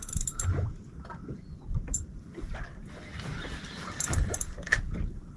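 Wind buffeting the microphone and water lapping against a small boat's hull, with irregular low knocks and scattered sharp clicks from a fishing rod and reel being handled and wound; a quick run of rapid clicks comes just after the start.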